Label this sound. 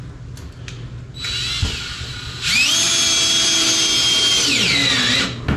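cordless drill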